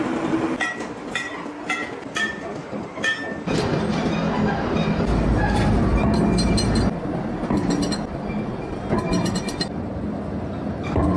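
Sharp metal-on-metal clinks and knocks, each ringing briefly, at irregular intervals, from a heavy steel pulley, its shaft and a lifting chain being handled. A steady low hum runs underneath. A louder knock comes about two-thirds of the way through.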